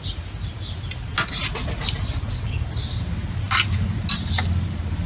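Steel tongs clinking sharply against a metal pot and tray as boiled intestines are lifted out: three clicks, the loudest about one and a half seconds in, two more around four seconds in. Faint bird chirps and a low steady hum sit underneath.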